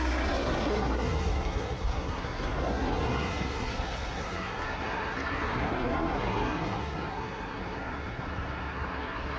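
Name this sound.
ambient noise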